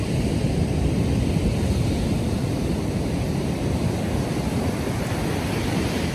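Ocean surf breaking and washing up a sand beach in a steady rush, with wind rumbling on the microphone.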